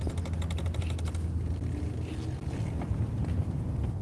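Bicycle freewheel ratchet ticking rapidly as the bike coasts, for about a second, with a few fainter ticks later, over a steady low hum.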